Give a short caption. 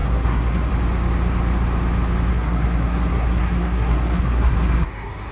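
Parked fire trucks' diesel engines idling, a steady low rumble with a level hum on top.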